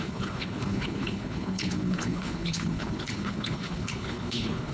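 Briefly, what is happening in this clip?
A person chewing and biting kernels off a cooked corn on the cob.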